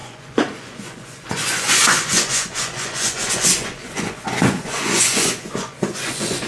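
Cardboard rubbing and scraping as a graphics card's inner box is worked out of its tight-fitting outer sleeve, with a few sharp knocks and taps, the loudest about four and a half seconds in.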